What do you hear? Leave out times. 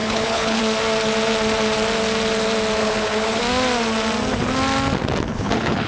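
DJI Phantom quadcopter's motors and propellers whining steadily close to the microphone, the pitch wavering and rising briefly with throttle changes.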